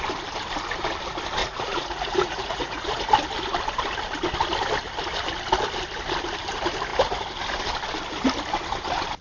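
Small shallow forest stream trickling and babbling over leaf litter and dirt, a steady running-water sound that cuts in just after the start and cuts off shortly before the end.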